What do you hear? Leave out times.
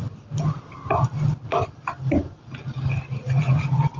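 A series of sharp, loud knocks.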